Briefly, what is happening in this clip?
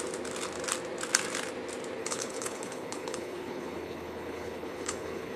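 Plastic 3x3 Rubik's cube being turned by hand: quick runs of light clicks and rattles as the layers rotate, over a steady hum.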